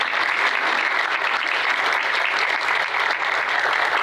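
Audience applauding: many hands clapping, steady and loud.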